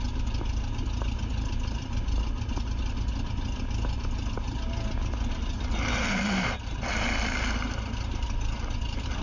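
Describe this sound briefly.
Single-engine light airplane's piston engine running at low taxi power, heard from inside the cockpit as a steady drone.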